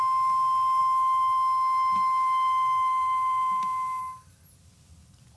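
A flute holding one long, steady, nearly pure high note, which ends about four and a half seconds in. A few faint soft clicks follow.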